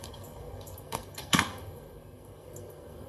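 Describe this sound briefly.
Kitchen handling sounds.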